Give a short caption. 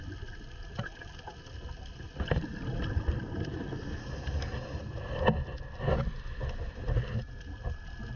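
Scuba diver breathing through a regulator underwater.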